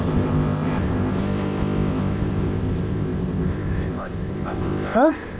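Wind buffeting the microphone over the steady wash of surf on a beach.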